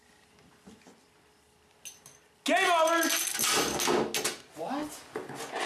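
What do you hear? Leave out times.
A few light clicks of plastic Upwords game tiles on the board.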